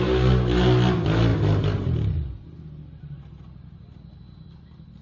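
ATV engine revving hard on a steep hill climb, its pitch rising and then falling, then cutting off sharply about two seconds in. A faint low engine hum remains after that.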